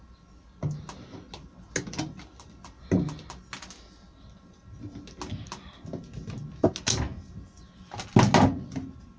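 Metal paint tin and the clamp band round its lid being handled with a hand tool: a run of irregular metallic clicks and knocks, the loudest about eight seconds in.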